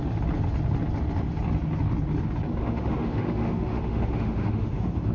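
Steady low rumble of an idling vehicle engine.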